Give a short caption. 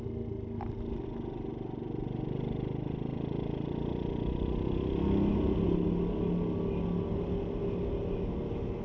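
Honda Monkey Z50J's small air-cooled single-cylinder four-stroke engine running as the bike is ridden. Its pitch rises and falls several times with the throttle.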